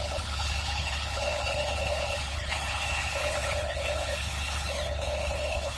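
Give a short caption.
Huina radio-controlled excavator's small electric motors and gears whirring as it drives on its tracks and swings its arm.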